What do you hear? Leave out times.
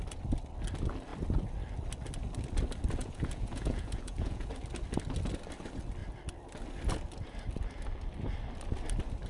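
A mountain bike clattering over a rocky trail, with a constant low rumble and many irregular knocks and rattles.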